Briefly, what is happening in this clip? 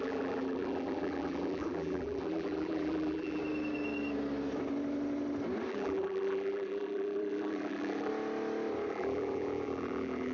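Porsche 910 racing engine heard from inside the open cockpit as the car slows.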